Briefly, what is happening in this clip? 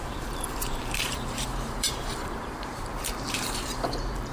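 Metal skewer and cutlery clinking and scraping against ceramic plates in scattered sharp clicks, as roasted chicken is slid off the skewer onto a plate.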